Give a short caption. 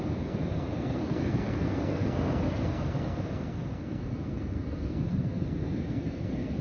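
Ocean surf breaking on a beach.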